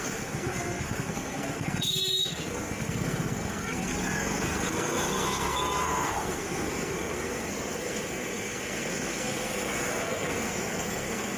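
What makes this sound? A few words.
vehicle horn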